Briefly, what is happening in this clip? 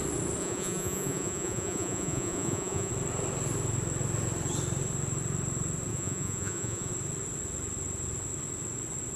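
Steady, high-pitched insect drone that holds one unbroken tone throughout.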